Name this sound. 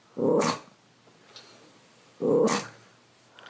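dog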